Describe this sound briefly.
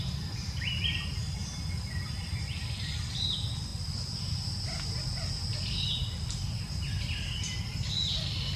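Many short, high bird chirps.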